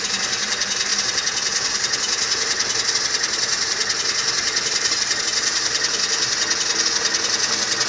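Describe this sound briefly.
Motor and gear drive of an N scale Atlas Alco S-2 model switcher running with a steady whirr and fast, even ticking, straining up a 2% grade with a heavy train.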